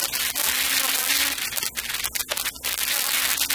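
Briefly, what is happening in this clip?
Rally car driving a stage, heard from inside the cockpit: a faint, thin, buzzing engine drone with many sharp knocks and clicks from the car's body.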